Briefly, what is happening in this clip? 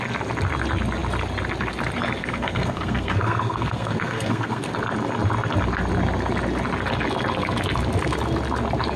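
A pot of coconut-milk jackfruit stew (ginataang langka) boiling, a dense steady bubbling and crackle, with a low hum that comes and goes underneath.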